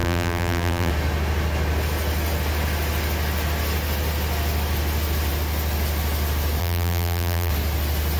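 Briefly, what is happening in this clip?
Large sawmill band saw running and cutting through a gayam log, a loud, steady drone with a deep hum underneath and a hiss of the blade in the wood.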